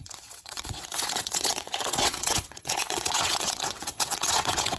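Plastic wrapper of a 1992 Score baseball card pack being torn open and crinkled by hand: dense crackling from about half a second in, with a few sharp, loud tears.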